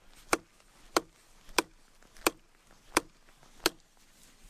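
Bushcraft knife chopping into a rock-hard pine branch: six sharp, evenly spaced blade strikes into the wood, about two-thirds of a second apart.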